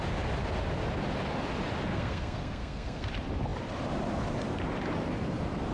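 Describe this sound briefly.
Heavy surf breaking and washing up the beach, with wind buffeting the microphone.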